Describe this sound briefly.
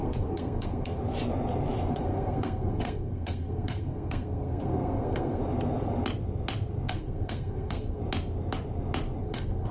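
Hand hammer striking a hot, split railroad spike on an anvil to flatten its legs.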